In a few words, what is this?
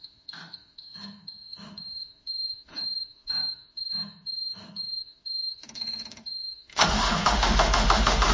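bus engine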